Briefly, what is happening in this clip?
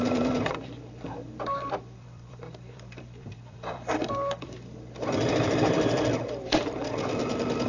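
Baby Lock sewing machine stitching patchwork in two runs.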